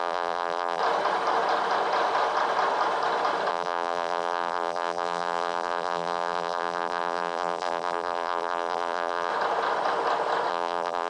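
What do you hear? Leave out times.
Vertical milling machine running.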